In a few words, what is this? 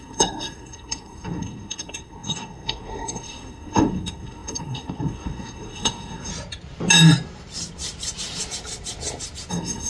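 hand rubbing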